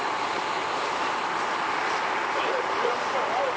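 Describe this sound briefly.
Fire apparatus running steadily at a fire scene: a constant loud mechanical drone, with faint voices underneath.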